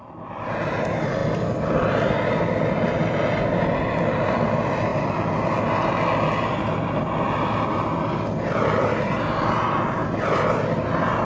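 Handheld gas torch burning with a steady rushing hiss as its flame is passed over a wet acrylic pour; it comes up about half a second in and holds steady.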